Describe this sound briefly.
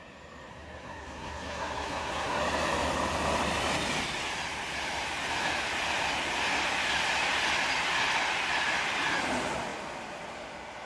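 LNER express train passing at speed.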